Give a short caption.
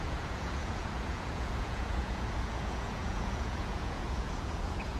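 A bird calling a few times, short scattered calls over a steady low rumble.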